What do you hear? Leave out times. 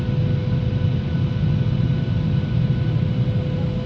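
Steady cabin noise inside a Boeing 737 in flight: a constant rush of airflow and engine drone, with a steady hum at a few fixed pitches over it.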